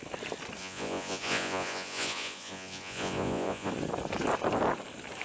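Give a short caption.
Mountain bike rolling over a rocky, loose-stone trail: tyres crunching on stones with frequent clicks and rattles, plus wind on the microphone.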